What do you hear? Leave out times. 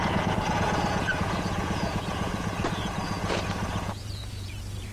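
Sidecar motorcycle engine running as the bike pulls up and slows to a stop. The engine noise fades.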